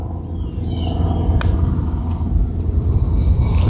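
Golf putter striking a ball once, a light click about one and a half seconds in, over a steady low outdoor rumble.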